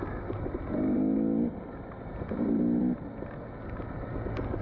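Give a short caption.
Off-road dirt bike engine running hard over rough trail.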